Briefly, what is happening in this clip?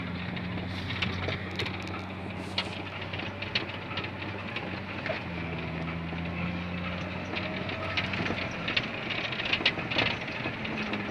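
Wheel loader's diesel engine running steadily under load, heard from inside the cab.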